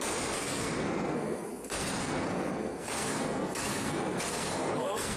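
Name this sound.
firecrackers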